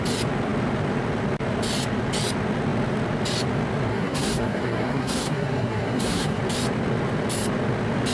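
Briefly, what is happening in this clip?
Aerosol spray can of gray primer giving about a dozen short, quick hissing sprays, over a steady background noise.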